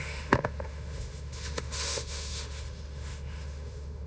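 Rubbing and rustling of a hand-held phone being handled inside a car, with a sharp click about half a second in, over the car's steady low rumble.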